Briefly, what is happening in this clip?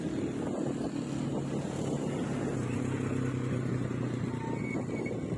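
Wind rushing over the microphone at cycling speed.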